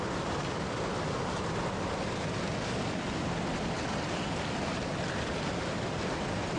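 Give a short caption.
Fast, muddy river water rushing over rapids.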